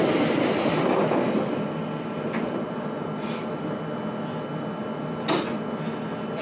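Passenger doors of a JR Kyushu 811 series electric train sliding shut with a rush of air and a thud about a second in. A short air hiss follows about three seconds in, and a sharp clunk comes near the end.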